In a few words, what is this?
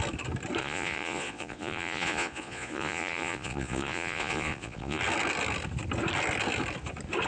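motorcycle engine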